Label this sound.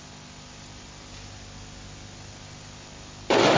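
tape hiss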